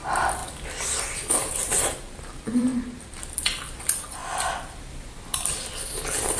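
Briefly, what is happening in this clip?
Close-up eating sounds: wet chewing, lip smacks and slurps from biting into a large bakso iga rib meatball, in irregular bursts, with a metal spoon clinking against the plate.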